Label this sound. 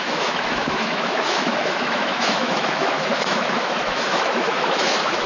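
footsteps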